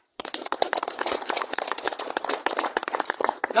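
Applause from a seated crowd: a burst of fast, dense hand clapping that starts abruptly about half a second in and dies away just as the speaker's voice returns near the end.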